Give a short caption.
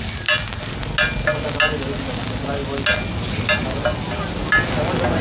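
Roti frying on a large flat griddle with a steady sizzle, while a metal spatula scrapes and taps against the griddle in short clattering clicks that ring briefly.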